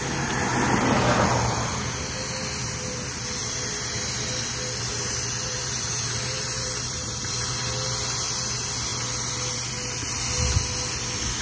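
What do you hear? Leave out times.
Steady whirring noise of a bicycle ride on concrete sidewalk.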